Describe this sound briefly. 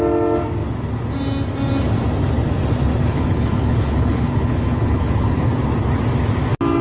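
Semi-truck air horns blowing over a steady low rumble.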